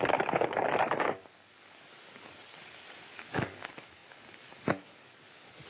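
Horses galloping, a dense clatter of hooves that cuts off abruptly about one and a half seconds in. Then come two sharp gunshots, a little over a second apart.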